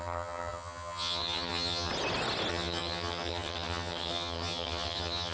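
Outdoor wildlife ambience: a low rumble for about a second and a half, then a sudden switch to a dense, steady, high-pitched chorus of wild creatures.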